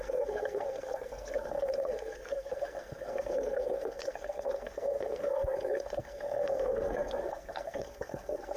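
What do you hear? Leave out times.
Muffled underwater water noise picked up by a submerged camera, with a continuous churning hum and many scattered sharp clicks and crackles.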